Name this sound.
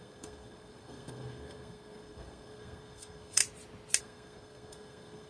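scissors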